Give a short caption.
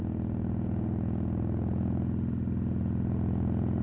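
Harley-Davidson Sportster 883 Iron's air-cooled V-twin running through Cobra slip-on mufflers while riding.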